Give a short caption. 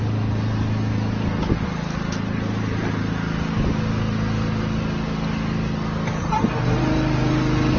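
Engine of a high-pressure drain-jetting machine running steadily, with scattered knocks and clatters as the jetting hose is handled and fed into a storm drain.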